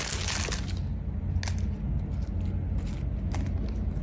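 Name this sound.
wood chips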